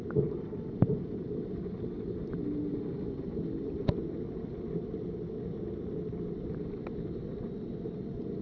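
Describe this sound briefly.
Muffled underwater rumble of pond water heard from a submerged camera, steady and low, broken by scattered sharp clicks and knocks.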